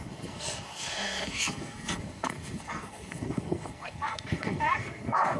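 A dog whining in short rising-and-falling cries, then one louder short bark near the end, among scattered small knocks and rustles.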